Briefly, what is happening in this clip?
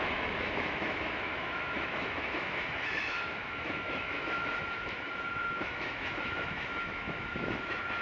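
Train of coal hopper wagons rolling past steadily, wheels clattering over the rail joints of a junction.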